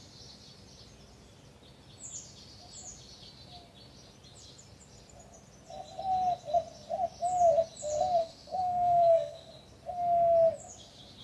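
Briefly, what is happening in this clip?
Backyard birds calling.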